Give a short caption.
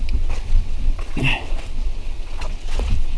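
Footsteps and rustling through forest undergrowth, with irregular small snaps and crackles over a constant low rumble on the microphone.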